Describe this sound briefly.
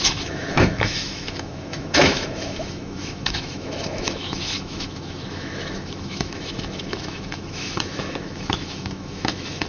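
Trading cards being handled by gloved hands: scattered light clicks and taps as cards are flicked through and set down on the table.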